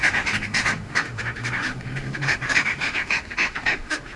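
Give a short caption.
Mallard ducks quacking.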